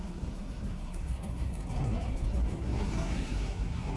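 Road traffic with a coach and a tram passing close by: a steady low rumble of engines and tyres, with a few light clicks near the end.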